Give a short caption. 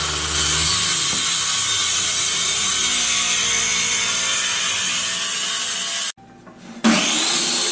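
Handheld circular saw cutting 12 mm plywood, the motor running steadily under load with the blade chewing through the sheet.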